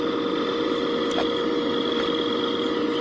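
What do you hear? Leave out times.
Radio-controlled scale CAT 374D hydraulic excavator running as it digs, its motor and hydraulic pump giving a steady mechanical hum.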